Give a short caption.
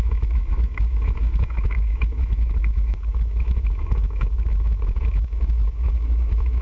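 Mountain bike riding over a dirt trail, heard through a bike-mounted camera: a steady low rumble of wind and tyre noise on the microphone, with scattered clicks and rattles as the bike jolts over the ground.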